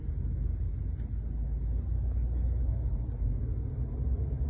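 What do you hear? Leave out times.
Low, steady rumble inside a car's cabin, with a few faint clicks.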